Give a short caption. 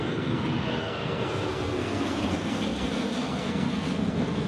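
Boeing 757 freighter's twin jet engines at takeoff power, a loud steady rumble that grows louder through the takeoff roll and liftoff.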